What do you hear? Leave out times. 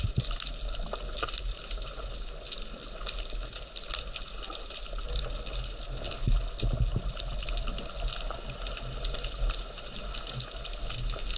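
Underwater ambience picked up by a gun-mounted action camera in its waterproof housing.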